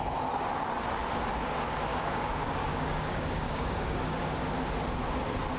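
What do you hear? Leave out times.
Coal hopper wagons rolling past with a steady high-pitched wheel squeal over the rumble of the wheels.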